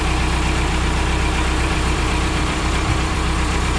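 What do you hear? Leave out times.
Case 580 Super L backhoe's four-cylinder diesel engine idling steadily.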